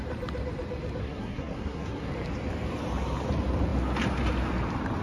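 City street traffic: steady engine and tyre noise from passing cars, swelling as a vehicle passes closer about two and a half to four and a half seconds in.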